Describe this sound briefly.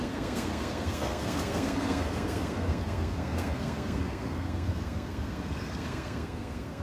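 Double-stack container train's well cars rolling past, a steady rumble with occasional sharp wheel clacks.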